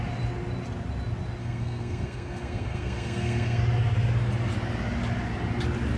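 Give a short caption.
A steady low mechanical hum, like a motor or engine running.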